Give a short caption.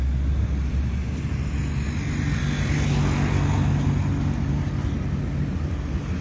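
Highway traffic: heavy diesel trucks, cars and motorcycles driving past one after another. A steady low engine drone runs underneath, with swells of road noise as each vehicle goes by.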